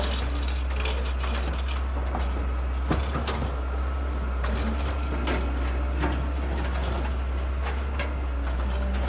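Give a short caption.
Heavy machinery at a demolition site: a diesel truck and excavator running with a steady low rumble, scattered knocks and clatter of rubble, and short high hissing squeals a few times.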